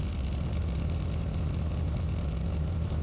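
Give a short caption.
Tractor engine running steadily at a constant low, even drone while plowing snow.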